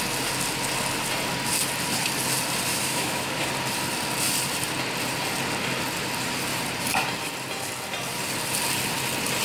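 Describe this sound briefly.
A chef's knife cutting a boiled whole chicken into pieces on a wooden cutting board, with a few sharp knocks of the blade striking the board.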